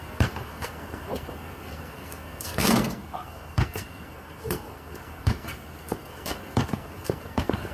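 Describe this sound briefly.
Basketball bouncing off a hard court, a string of sharp single bounces at irregular intervals.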